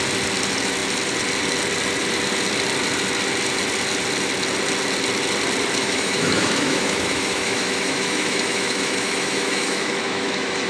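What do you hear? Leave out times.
Steady mechanical drone of running machinery, a constant hum with a few held tones over an even noise.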